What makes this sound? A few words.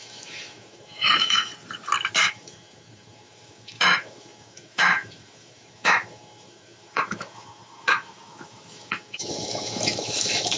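knife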